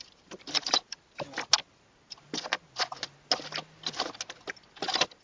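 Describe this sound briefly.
Small items being handled and moved about while clearing out a pickup's cab: quick, irregular clinks, rattles and rustles.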